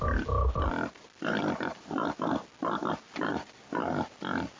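Pig grunting: a few loud, deep grunts in the first second, then a steady run of short grunts, about three a second.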